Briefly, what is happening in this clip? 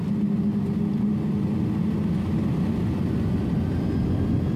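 Boeing 757-200 jet engines heard from inside the cabin, running with a steady hum at taxi power.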